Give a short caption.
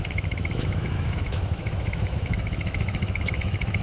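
Classic Honda CB motorcycle engine running as it rides at low speed in traffic among other motorcycles.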